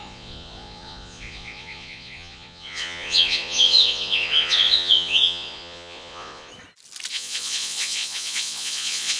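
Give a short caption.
Songbirds singing and chirping.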